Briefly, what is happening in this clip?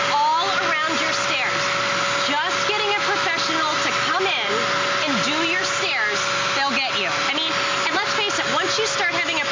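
Bissell Spot Clean Pro portable carpet deep cleaner running steadily: its motor holds one constant mid-pitched whine over a rushing suction hiss while the hand tool is worked over the carpet.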